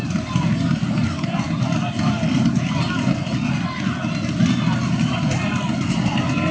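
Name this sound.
siren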